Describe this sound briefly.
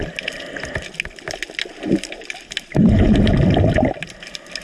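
Underwater sound picked up by a submerged camera.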